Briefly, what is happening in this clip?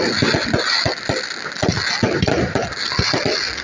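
Aerial fireworks going off in rapid, irregular succession: many sharp bangs close together, with no real pause.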